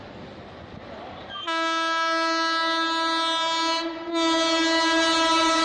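A WAP7 electric locomotive's horn blowing long, one-toned blasts as the locomotive approaches at speed. Over a steady rushing noise, the horn starts about two seconds in, breaks off briefly around four seconds, then sounds again louder.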